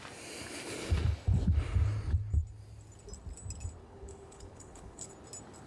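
Fabric rustling and heavy low thumps as a jacket is handled, then faint light clicks and jingling.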